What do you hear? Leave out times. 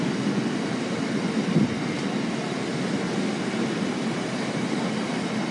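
A freight train of covered bogie hopper wagons rolling past close by: a steady rumble of wheels on rail.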